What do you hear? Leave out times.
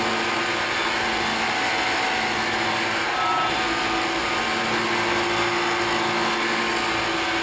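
Hoover Platinum cordless stick vacuum running steadily with a whining motor hum.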